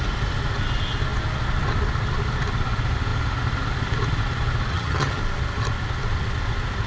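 Motorcycle and scooter engines idling together in a crowd of stopped bikes, a steady low rumble with a few faint ticks.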